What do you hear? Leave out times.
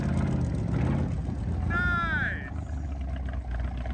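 Engine of a mud-lifted Jeep on giant tires running loud as it pulls up.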